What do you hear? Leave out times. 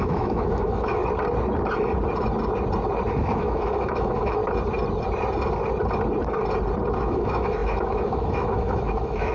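Peckett Class B3 industrial steam locomotive running along the line, heard close from its own coal bunker: a steady, loud mechanical rumble of the engine and its wheels on the rails.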